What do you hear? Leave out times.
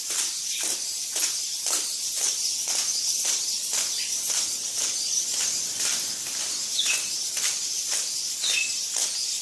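The hobby servos of a 3D-printed hexapod robot whirring with a high whine as it walks, with rapid clicking from its plastic feet tapping on concrete.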